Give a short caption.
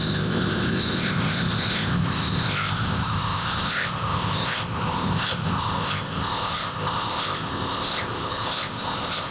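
Electric angle grinder with a sanding disc running steadily as it sands a fiberglass-coated speaker box panel.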